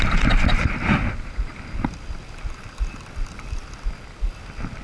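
Spinning reel's drag buzzing as a freshly hooked sailfish strips line, for about the first second. It then gives way to low wind and water noise around the kayak, with a few light knocks.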